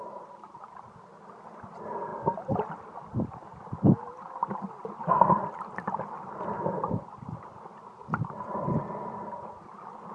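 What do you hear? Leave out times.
Muffled underwater water noise heard through a sealed waterproof phone case: gurgling and sloshing with irregular knocks and swells as the snorkeler swims, over a faint steady hum.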